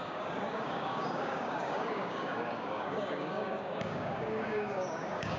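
Overlapping chatter of spectators in a large sports hall, with a couple of sharp knocks near the end from a basketball bouncing on the wooden court.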